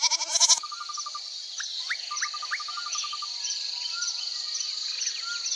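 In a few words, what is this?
animals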